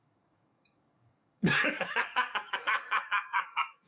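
A man laughing: after a second and a half of silence, a run of short bursts at about five a second that grows weaker toward the end.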